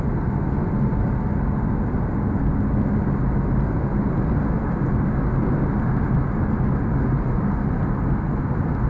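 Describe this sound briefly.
Steady road and engine noise of a car cruising at road speed, heard from inside the cabin: tyre rumble and engine drone at an even level with no sudden sounds.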